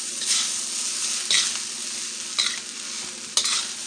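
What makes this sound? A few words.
wok stir-frying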